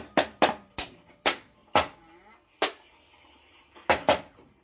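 A thin stick striking a hard surface in a series of sharp, uneven hits. The strokes come quickly at first and then space out. After a pause of about a second there is a quick pair of hits, and one last hit comes near the end.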